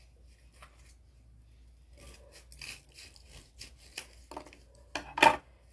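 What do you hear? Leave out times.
Small pieces of cardboard handled and pressed against a cardboard model: scattered taps, scrapes and rustles, in short clusters.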